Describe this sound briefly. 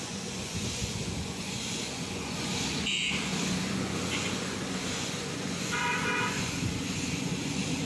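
Compressed-air paint spray gun hissing steadily as it sprays, over street traffic. Vehicle horns toot several times.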